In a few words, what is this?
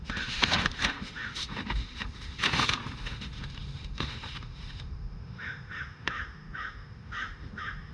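bird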